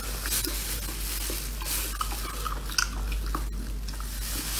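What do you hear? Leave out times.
Close-up eating sounds of a whole boiled octopus being bitten and chewed: many small wet clicks and smacks over a steady hiss and low hum.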